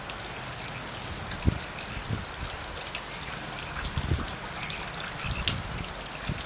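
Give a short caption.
An African elephant working a dead branch with its trunk over a steady faint hiss: a few light crackles and soft thuds.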